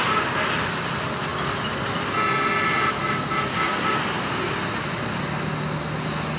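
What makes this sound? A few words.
train horn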